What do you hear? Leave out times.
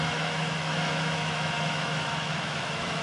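Claas Jaguar 970 self-propelled forage harvester chopping wheat for silage, its engine and chopping drum running steadily under load, with a Fendt Vario tractor and silage trailer running alongside. A steady drone with held engine tones that grows louder as the machines come closer.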